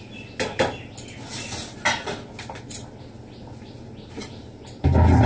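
Metal pots, pans and utensils clinking and knocking a few times at the stove, then a loud, muffled rustling close to the microphone near the end.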